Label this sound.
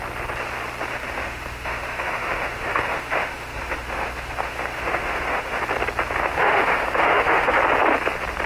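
radio static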